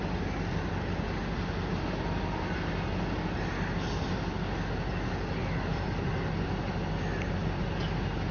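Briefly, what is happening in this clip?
Diesel locomotive running light at low speed, its engine giving a steady low drone throughout.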